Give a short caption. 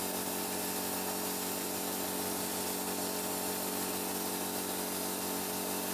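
Tenya Cut60 air plasma cutter cutting through 8 mm steel plate: a steady, loud hiss of the arc and compressed-air jet with an even hum under it, holding unchanged through one long cut.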